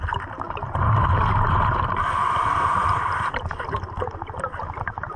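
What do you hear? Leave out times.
Scuba diver breathing underwater through a regulator.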